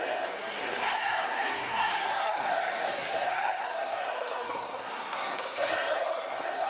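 Voices shouting from ringside during a kickboxing bout, drawn-out calls rising and falling in pitch, with occasional dull thuds of strikes and footwork on the ring canvas.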